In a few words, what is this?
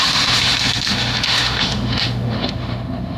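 candy wrapper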